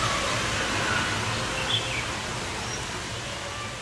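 Heavy monsoon rain falling steadily on trees, an even hiss that grows quieter over the last two seconds. A brief high chirp about two seconds in.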